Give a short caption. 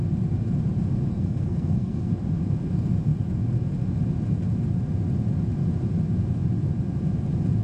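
Steady jet airliner cabin noise during the climb after takeoff: a low, even drone of engines and rushing air, with a faint steady tone above it.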